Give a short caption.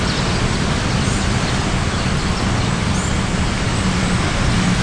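Outdoor ambience: a steady low rumble of distant traffic, with faint, brief bird chirps now and then.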